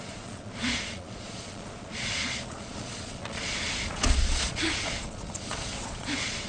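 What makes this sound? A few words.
breathing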